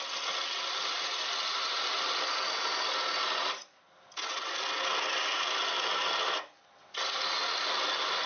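Parting tool cutting a tenon into a spinning walnut blank on a wood lathe: a loud, rough scraping hiss. It comes in three passes, with short breaks about three and a half and six and a half seconds in where the tool is eased off.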